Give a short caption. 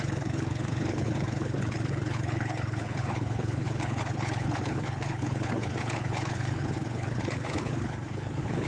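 Motorcycle engine running steadily at a low pitch while riding a bumpy dirt track, with frequent rattles and knocks from the rough ground.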